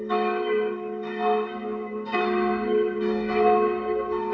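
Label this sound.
church bell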